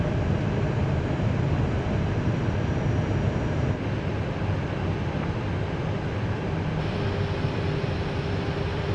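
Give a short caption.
Steady rushing noise of an Airbus A319 in flight, heard inside the cockpit: airflow and jet engines on descent.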